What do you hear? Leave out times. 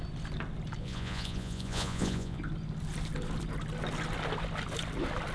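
An oyster boat's engine running at a steady idle, with water splashing and dripping as mesh oyster bags are lifted out of the shallows and turned.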